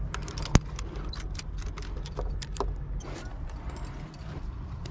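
Metal climbing gear clinking: carabiners and protection knocking together as an anchor is set up, a string of sharp clicks with one louder clack about a second in. A steady low rumble of wind on the microphone lies underneath.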